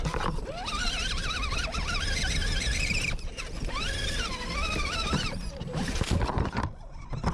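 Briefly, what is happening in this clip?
Electric motor and gear drive of a 1/10-scale RC rock crawler whining as it climbs. The pitch rises and falls with the throttle and breaks off briefly several times.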